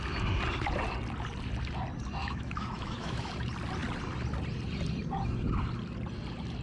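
Light water sounds in shallow sea water: drips falling into the surface and soft trickling and sloshing. Under them is a steady low rumble of wind or handling on the microphone, with a thump about five and a half seconds in.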